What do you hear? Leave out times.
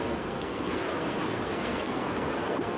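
Steady rush of a fast river running over rocks.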